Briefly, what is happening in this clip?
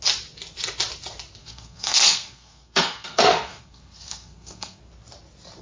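Plastic shrink-wrap being slit and peeled off a hardcover book: scattered crinkles and rasps.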